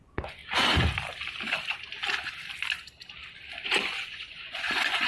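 Dry leaf litter and plant stems rustling and crackling as they are handled, with a louder bump about a second in.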